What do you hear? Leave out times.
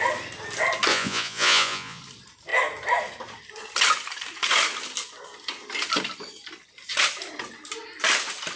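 Firewood sticks knocking and clattering as they are thrown one after another from a truck bed onto a woodpile, in many separate irregular wooden knocks.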